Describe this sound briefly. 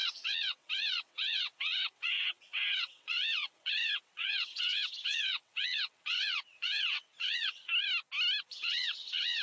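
Sooty-headed bulbul (kutilang) lure calls in the excited breeding-condition ('birahi') style used to draw small birds in: a long run of quick, repeated arching chirps.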